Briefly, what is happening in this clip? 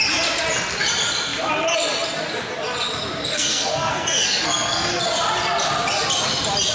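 Basketball game in a gym: a ball bouncing on the hardwood court amid overlapping shouts and chatter from players and spectators, echoing in the large hall.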